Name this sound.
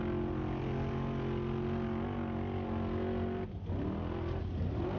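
race car engine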